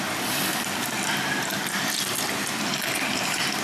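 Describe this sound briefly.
A steady low hum of room tone.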